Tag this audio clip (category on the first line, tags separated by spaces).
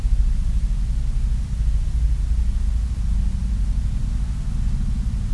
Soundscapes > Nature
meadow phenological-recording nature natural-soundscape raspberry-pi soundscape field-recording alice-holt-forest